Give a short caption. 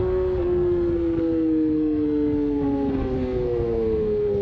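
Racing motorcycle engine heard from onboard at speed, over steady wind rush.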